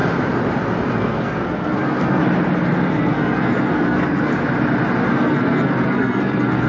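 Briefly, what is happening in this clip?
Semi-truck diesel engines running as tractor-trailers pull slowly through, a steady low rumble.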